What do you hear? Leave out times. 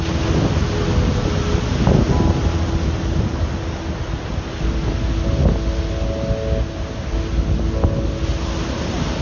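Surf breaking and washing over a rock shelf, with wind buffeting the microphone; the water noise swells into several louder surges.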